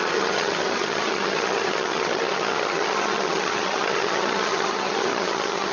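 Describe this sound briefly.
Honeybees buzzing steadily from an open hive as a frame full of bees is held up; the hum of many bees together.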